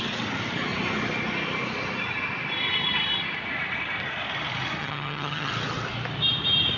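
Busy street traffic: motorcycles and other vehicles passing in a steady stream, with short horn toots about halfway through and again near the end.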